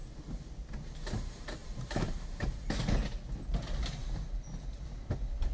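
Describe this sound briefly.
Rail-guided bobsled car (mountain coaster) running down its steel track: a steady rumble of the wheels on the rails with frequent clicks and clatter at the rail joints.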